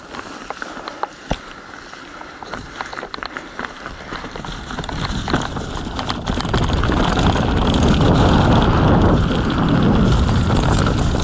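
Light ticks and rattles from an Orbea Occam full-suspension mountain bike riding downhill over rough ground, then wind noise on the microphone from the descent's speed. The wind builds from about four and a half seconds in, is loudest past the middle, and eases toward the end.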